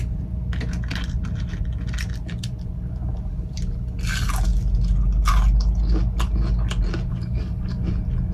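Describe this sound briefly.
Close-miked crunching and chewing of crisp battered onion rings, with many sharp crunches.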